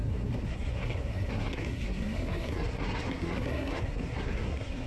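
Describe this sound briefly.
Wind buffeting the camera microphone over the rumble and rattle of a Specialized Stumpjumper Evo mountain bike descending dry dirt singletrack, tyres crunching over the trail with frequent small knocks from the bike.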